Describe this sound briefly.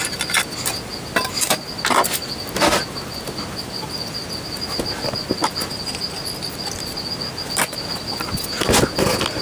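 Small screwdriver scraping and ticking against the cylinder deck of a 1970s Clinton small engine while prying at the old head gasket: irregular light clicks and metal scrapes, over a steady high-pitched whine.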